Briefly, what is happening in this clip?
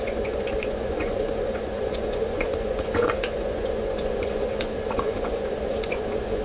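A man gulping water from a tipped-up glass bottle: soft swallowing sounds and small mouth clicks over a steady low room hum.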